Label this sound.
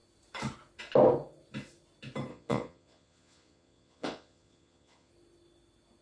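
spatula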